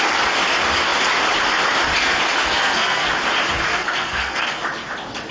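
Audience applauding, a dense mass of clapping that thins out and fades near the end.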